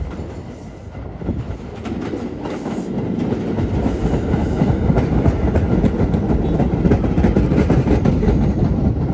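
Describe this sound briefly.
New York City Transit R211S subway cars rolling into the station alongside the platform, steel wheels clicking rhythmically over rail joints under a rumbling run.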